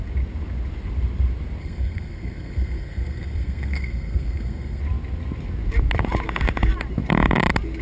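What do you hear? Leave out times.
Wind rumbling on the microphone while a trials bike hops along rocks, its landings heard as a few faint taps.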